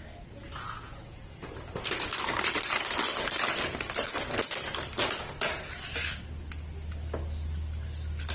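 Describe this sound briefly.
Small plastic toy vehicles being handled and moved on a table: scattered clicks, taps and plastic rattles.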